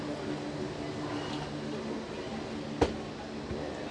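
Steady mechanical hum with a few low steady tones, heard from inside a gondola cable car cabin moving through the station, with one sharp knock about three seconds in.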